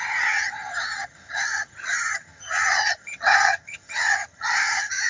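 A flock of crows cawing: harsh calls one after another, roughly two a second, some overlapping, with short gaps between runs.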